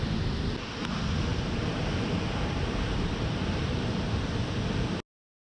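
Waterfall rushing close by: a loud, steady roar of falling water, with wind rumbling on the microphone. It cuts off suddenly about four and a half seconds in.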